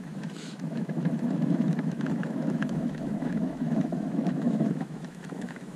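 Dog sled runners scraping and hissing over packed snow as the husky team pulls. The sound is louder for a few seconds in the middle, with scattered small clicks.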